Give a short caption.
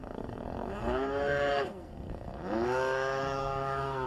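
Model plane's engine flying overhead, with its pitch repeatedly rising and falling.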